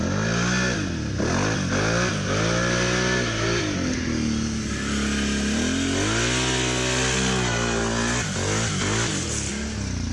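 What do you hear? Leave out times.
ATV engine revving up and down over and over.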